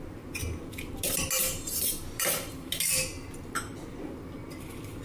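Steel spoon clinking and scraping against a stainless-steel mixing bowl as chopped vegetables are stirred, a run of sharp clinks over about three seconds with a short metallic ring on the loudest ones.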